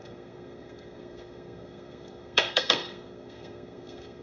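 Metal kitchen tongs clicking against the air fryer basket and each other while chicken wings are turned over: three sharp clicks in quick succession about two and a half seconds in, over a faint steady hum.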